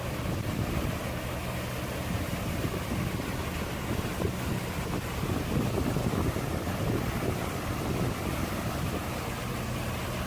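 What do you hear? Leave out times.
Water jets from a fireboat's spray nozzles hissing and splashing onto the lake surface.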